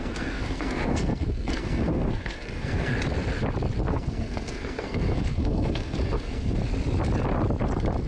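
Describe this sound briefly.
Marin Mount Vision 8 mountain bike riding down a dirt singletrack: steady tyre rumble with a stream of knocks and rattles from the bike over bumps. Wind buffets the microphone throughout.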